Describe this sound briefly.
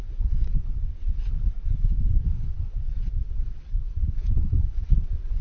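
A knife blade carving wooden sticks into feather sticks.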